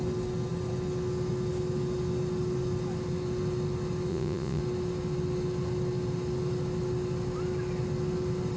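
Steady low drone inside the cabin of an Airbus A320-232 on the ground, with a constant hum tone running through it.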